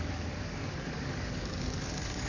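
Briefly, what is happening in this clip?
Zerma PU500 plastics pulverising system running steadily, its mill and blower giving a continuous industrial drone and rushing hiss as it grinds plastic to powder.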